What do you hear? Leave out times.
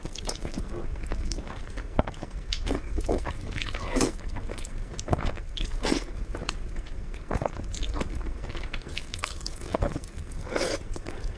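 Close-miked eating of thick noodles in a spicy sauce: wet slurping and chewing, with irregular mouth smacks and clicks.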